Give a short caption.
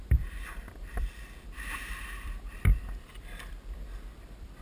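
Trad climbing on a sandstone crack: scraping and rustling of the climber and gear against the rock.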